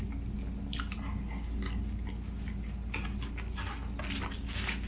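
Close-miked chewing of a breaded, deep-fried chicken tender, mouth closed, with soft crackles of the breading, strongest about four seconds in, over a steady low hum.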